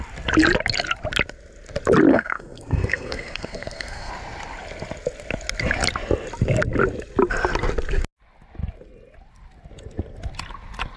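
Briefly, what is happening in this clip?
Water gurgling and sloshing around a camera at or below the surface, broken by irregular splashes and knocks.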